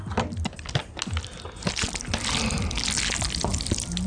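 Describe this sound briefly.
Close-miked eating sounds: food crunching and being chewed, a dense irregular run of crisp clicks and wet mouth sounds.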